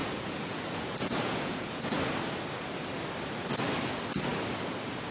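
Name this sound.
computer clicks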